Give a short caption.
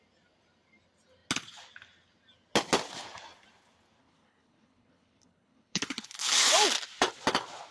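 Fireworks going off.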